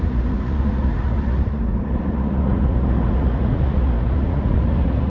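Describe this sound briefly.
Steady road and traffic noise of a car driving along a city street: engine and tyre rumble.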